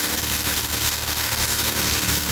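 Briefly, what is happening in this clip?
Ryobi ONE+ HP brushless impact driver hammering continuously under full load against a torque tester, a loud steady rapid-fire rattle.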